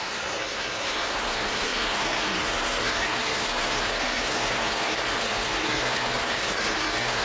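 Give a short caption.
Steady rushing hiss of heavy rain and flowing urban floodwater, with faint drop ticks.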